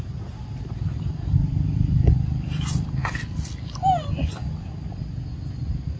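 Baby macaque giving a few short, squeaky arching calls about four seconds in. Just before the calls there are several sharp scuffling and rustling noises as an adult macaque grabs and handles it.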